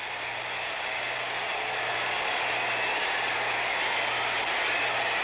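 Stadium crowd cheering, swelling steadily louder, heard through an old, hissy broadcast recording with a low steady hum underneath.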